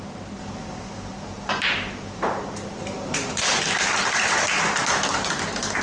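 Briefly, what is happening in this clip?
Two sharp knocks.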